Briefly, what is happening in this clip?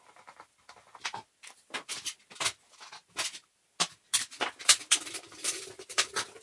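Thin plastic drink bottle being handled and cut with scissors.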